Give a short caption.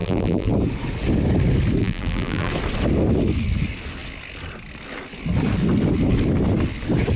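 Wind buffeting the microphone during a fast mountain-bike descent on a dirt trail, mixed with tyre noise and scattered knocks and rattles from the bike over rough ground.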